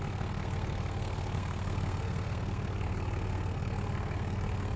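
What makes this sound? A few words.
tractor engine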